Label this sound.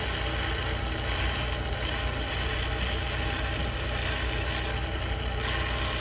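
pottery wheel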